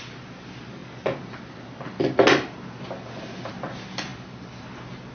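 Household handling noises as a lamp is set up and plugged in: scattered clicks and knocks, with a loud clatter about two seconds in. A steady low hum runs underneath.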